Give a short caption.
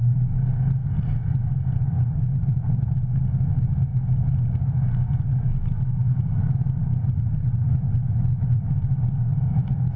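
Car engine running steadily under load as a rally car on studded tyres drives over snow-covered lake ice, heard from inside its cabin, with the drone of road and tyre noise underneath.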